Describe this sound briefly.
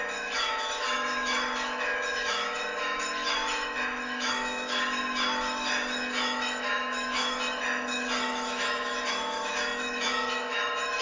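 Church bells ringing continuously, a dense run of quick strikes over a lingering hum of overlapping tones.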